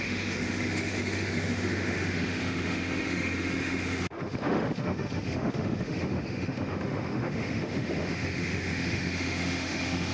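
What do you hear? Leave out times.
Tractor diesel engine running steadily as it drives a winch drum that hauls in a beach seine net rope, with the surf washing in behind it.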